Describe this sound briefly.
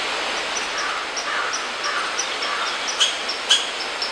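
Outdoor natural sound: many short, high bird chirps and calls over a steady background hiss.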